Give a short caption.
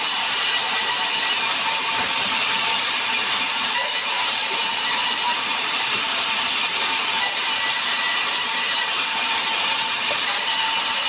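Large vertical band saw of a sawmill running and cutting through logs, a steady loud noise with a faint high whine held throughout.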